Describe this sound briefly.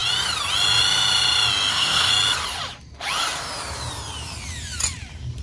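Corded Ryu RID13-1RE 600 W impact drill in plain drill mode, its motor whining at high speed as an 8 mm bit bores through a steel plate. The pitch dips a few times as the bit bites under load.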